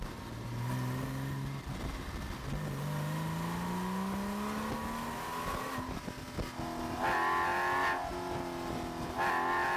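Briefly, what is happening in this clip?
Porsche 911 (997 mk1) Carrera's flat-six with the Porsche Sport Exhaust, pulling through the gears. The engine note climbs in pitch and drops back at each gear change.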